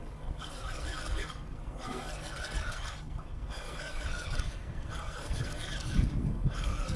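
Baitcasting reel being cranked in short runs of about a second with brief pauses, a lure worked back on a stop-start retrieve, over low wind and water rumble. A louder low thump comes near the end.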